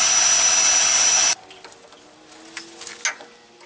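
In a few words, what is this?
grinder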